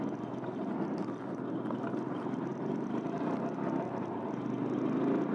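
Motorcycle engine running steadily while riding along, heard as an even rough drone with road noise.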